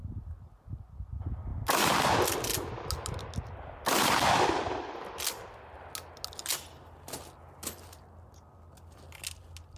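Two shots from a Mossberg 500 pump-action 12-gauge shotgun firing 2 3/4-inch low-recoil 00-buck at 1200 fps, about two seconds apart, each ringing out and echoing for about a second. They are followed by several sharp clacks of the pump action and the gun being handled.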